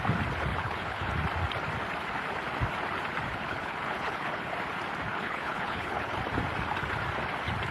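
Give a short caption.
Continuous splashing and churning of water from a dense mass of catfish thrashing at the surface as they feed, with a few brief low thuds along the way.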